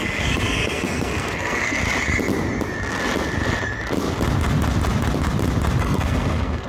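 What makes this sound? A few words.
firecrackers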